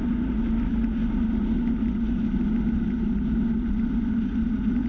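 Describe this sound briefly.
Steady wind rush and tyre rumble from a time-trial bicycle riding at speed on asphalt.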